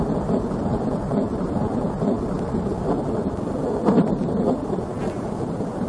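A continuous low, rumbling, storm-like roar with no clear pitch, swelling briefly about two-thirds of the way through.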